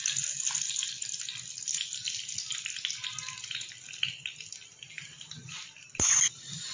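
Beaten egg with chopped vegetables sizzling and crackling in hot oil in a frying pan as an omelette begins to set, the sizzle slowly dying down. A single sharp knock about two-thirds of the way through.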